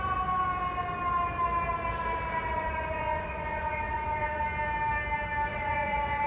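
FDNY fire engine's siren winding down, one sustained tone whose pitch falls slowly and smoothly, over a low street and engine rumble.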